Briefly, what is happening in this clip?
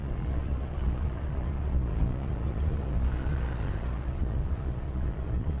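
Motorbike engines and street traffic in a crowded lane at walking pace: a steady low rumble.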